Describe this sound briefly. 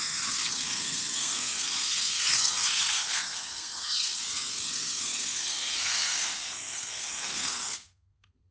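Jet of a handheld steam-cleaning gun hissing loudly as it blasts steam onto a car's door sills and wheel arch.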